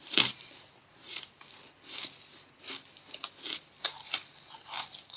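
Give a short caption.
Powdery shaved ice crunched and chewed in the mouth, spoonful after spoonful: sharp, irregular crunches in quick clusters.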